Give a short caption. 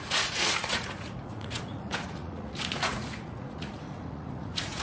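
Ugg sheepskin boots stomping on glossy magazines on concrete.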